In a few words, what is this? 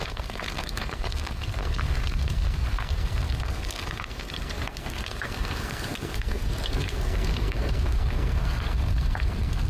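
frying oil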